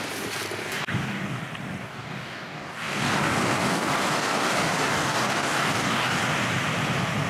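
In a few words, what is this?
wind and waves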